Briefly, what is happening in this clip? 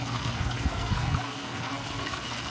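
Water from a small pump-fed garden waterfall running steadily over rocks and pebbles in a shallow stream bed, a gentle trickling and splashing.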